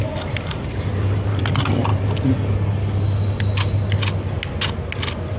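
Light plastic clicks and taps from hands handling a toy RC car, scattered irregularly over a low steady hum.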